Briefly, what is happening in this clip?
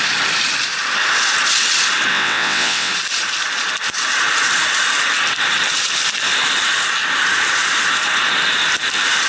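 Rushing wind on the camera and ski edges scraping over packed snow on a fast downhill run.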